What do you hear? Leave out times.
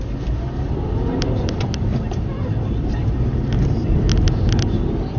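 Car driving, heard from inside the cabin: steady engine and tyre rumble.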